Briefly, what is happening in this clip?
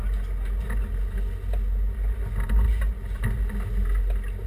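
Steady low rumble of a sportfishing boat under way, its engines and the sea against the hull, with wind buffeting the microphone and a couple of brief louder bumps.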